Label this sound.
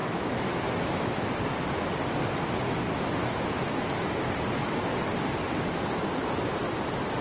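river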